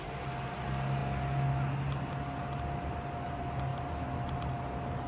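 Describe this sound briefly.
Steady outdoor city noise: distant traffic rumbling with a low hum, heard through the open balcony door, and a faint steady whine over it.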